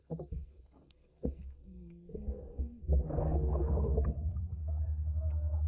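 A boat's motor humming, heard underwater beside the hull. It comes in about two seconds in, grows loud with a pulsing beat a second later, and a rush of water passes over it briefly.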